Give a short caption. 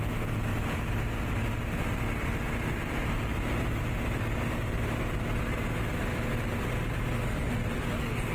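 Steady engine drone and tyre and road noise heard from inside a moving vehicle's cabin on a highway.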